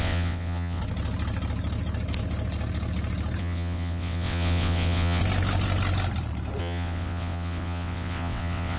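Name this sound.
truck engine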